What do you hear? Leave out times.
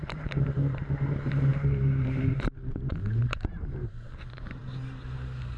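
Jet ski engine running hard, with water spray slapping the hull in sharp splashes.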